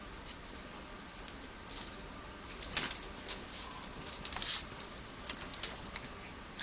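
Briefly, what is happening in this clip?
Puppy chewing and tugging at plush toys on carpet.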